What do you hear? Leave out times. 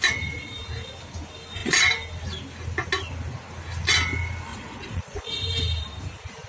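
A steel plate and an enamel bowl clinking as peeled boiled quail eggs are moved by hand from the plate into the bowl. The sharp clinks each carry a short metallic ring.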